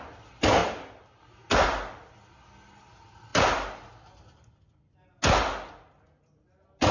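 Seven shots from a .22 LR pistol, fired one at a time at uneven intervals, the last two in quick succession. Each crack rings out briefly in the enclosed range.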